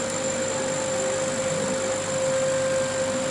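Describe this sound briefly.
Laser cutting machine at work on acrylic: a steady mechanical hum with a constant tone, under the motors' low whine that rises and falls over and over as the cutting head speeds up and slows along the curves of the cut.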